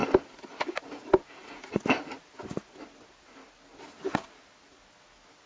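Irregular clicks and light knocks of a hand tugging at and handling the plastic timing-belt cover of a Honda D17A engine. They come in quick, uneven groups and stop about four and a half seconds in.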